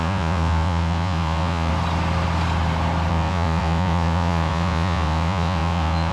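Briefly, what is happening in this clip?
Bobcat 873 skid steer's diesel engine running steadily as the machine drives across grass and undergrowth, powering a quick-attach EZ Mow 72-inch brush cutter.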